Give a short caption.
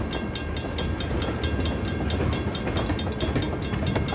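Freight cars rolling slowly over a grade crossing, wheels clicking over the rail joints, while the crossing's mechanical bell rings steadily.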